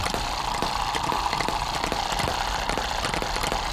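Eachine EM2 hit-and-miss model engine running, its firing heard as sharp pops about three times a second, unevenly spaced as it fires and coasts, over a steady mechanical whirr.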